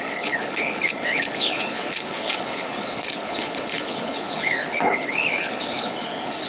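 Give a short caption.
Hand pepper mill being twisted over a pan.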